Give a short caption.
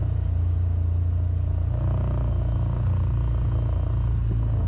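Can-Am side-by-side UTV's engine running steadily and loud as it drives along a snowy trail, heard from inside the open cab as a continuous low drone.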